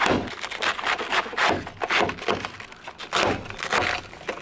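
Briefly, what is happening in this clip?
Hatchet chopping a whole head of cabbage on a metal plate.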